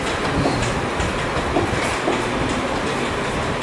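Steady rumbling hiss of room background noise, with a few faint taps.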